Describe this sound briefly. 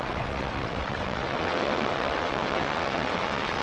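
Steady wash of sea surf with wind, swelling and easing gently.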